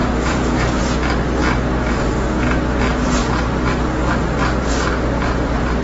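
Computer mouse scroll wheel and button clicking in short, irregular runs as a document is scrolled, over a steady low electrical hum.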